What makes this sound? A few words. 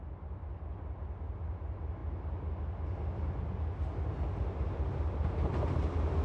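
freight train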